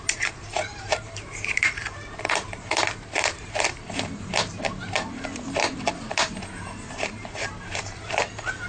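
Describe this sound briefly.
Crisp crunching as a person bites and chews hard brown discs.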